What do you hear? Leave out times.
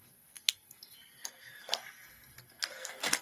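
Small makeup items and containers being handled and rummaged through: irregular clicks, clacks and rustles that come in several clusters.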